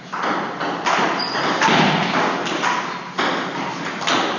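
Table tennis rally: the celluloid ball clicking sharply off bats and table in a steady back-and-forth, about one hit every three-quarters of a second.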